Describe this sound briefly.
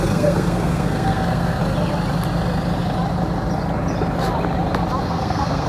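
Steady engine hum of a minibus, heard from inside its cabin.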